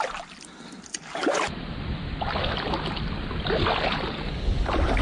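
Shallow seawater sloshing and lightly splashing in rock pools on a reef flat, with wind rumbling on the microphone. The first second and a half is quiet apart from a couple of sharp clicks; the rumble and splashing start after that.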